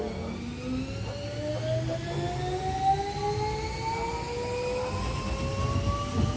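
Tokyu 8500-series electric commuter train heard from the cab as it pulls away from a station: the traction motors' whine climbs steadily in pitch as the train gathers speed, over a low rumble of the running gear.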